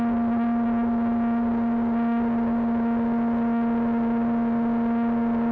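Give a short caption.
Model jet boat's P2632 brushless outrunner motor driving an NQD 20 mm jet drive, whining loudly at a steady pitch under steady throttle.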